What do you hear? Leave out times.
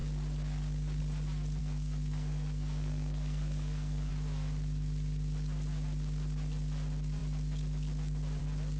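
Steady electrical mains hum, a low buzz with a higher overtone above it, over constant hiss.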